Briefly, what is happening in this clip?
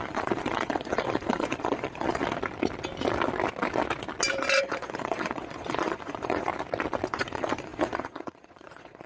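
Rain pattering steadily on the tent fabric, a dense run of fine taps.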